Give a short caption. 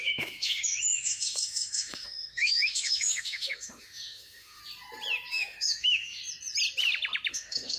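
Alexandrine parakeet chirping and chattering almost without pause: a stream of high whistles, squeaks and quick trills, with a few short lulls.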